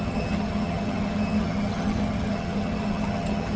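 Steady low electrical hum of room and equipment noise, with a few faint computer keyboard and mouse clicks near the end.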